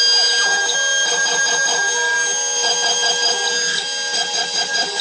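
Carve King hobby CNC machine running: the stepper motors give short, repeating tones that shift in pitch as the axes move, over a steady high whine from the spindle.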